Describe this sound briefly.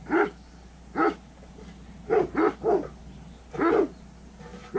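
A dog barking repeatedly: about a dozen short barks at uneven intervals, some in quick pairs.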